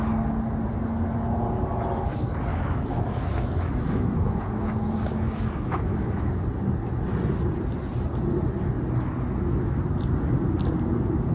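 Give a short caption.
Outdoor ambience.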